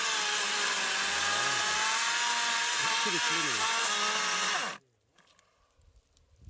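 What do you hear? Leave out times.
Greenworks cordless electric chainsaw cutting into a thick tree trunk, its motor pitch dipping and recovering under load.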